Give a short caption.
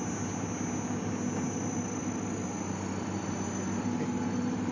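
Komatsu PC200LC crawler excavator travelling onto a low-loader trailer's timber deck: its diesel engine runs steadily under the clank of its steel tracks.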